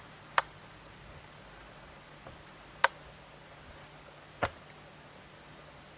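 Three short, sharp clicks, well apart, over a faint steady low hum.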